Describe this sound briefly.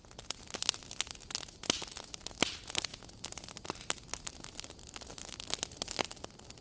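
Wood fire crackling: frequent irregular small pops and snaps of burning logs over a faint hiss.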